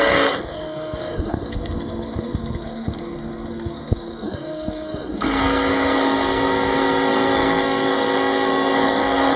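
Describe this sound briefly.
A 3D-printer-based pick-and-place machine at work.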